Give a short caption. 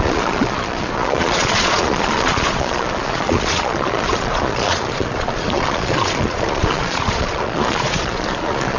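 Steady rush of flowing river current close to the microphone, with a few brief louder surges.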